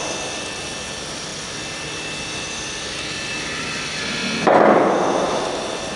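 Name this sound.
impact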